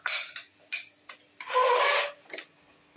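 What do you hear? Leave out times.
Metal spoon and fork clinking and scraping against a ceramic plate while eating fried noodles. The clicks are irregular, with a few longer, louder scrapes.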